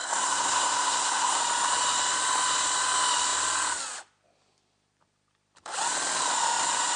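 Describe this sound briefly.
Cordless drill drilling out the rivets that hold the caps on snowmobile bogie wheels, in four runs of a steady whine, the last dipping briefly in pitch.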